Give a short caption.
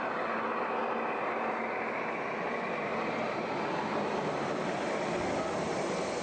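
Gauge 1 (1:32 scale) model passenger train running past on the layout's track, a steady rolling rail noise with some clickety-clack from the wheels.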